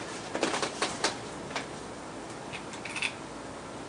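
Light clicks and taps of small parts and tools being handled on a tabletop, several in the first second and a half and a few more about three seconds in.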